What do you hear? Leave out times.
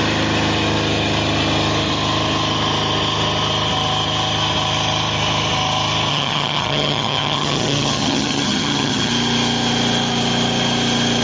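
Single-cylinder air-cooled 186FA diesel engine running on filtered waste vegetable oil.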